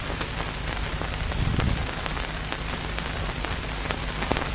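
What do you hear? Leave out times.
Steady hiss and low hum of an old film soundtrack.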